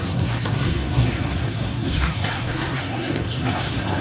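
Kitchen tap running into a stainless-steel sink while a bowl is rinsed by hand under the stream, with a few light knocks of the bowl against the sink.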